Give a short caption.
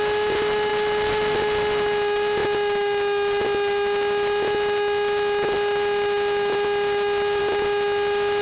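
Electric motor and propeller of a Hype DG1001M RC motor glider running at steady throttle: a loud, even whine that holds one pitch.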